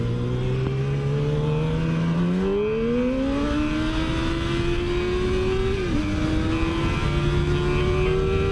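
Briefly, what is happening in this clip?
2006 Yamaha R6's inline-four sport-bike engine with a shorty aftermarket exhaust, accelerating with its pitch climbing steadily.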